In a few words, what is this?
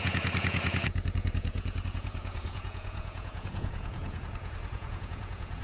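motorcycle exhaust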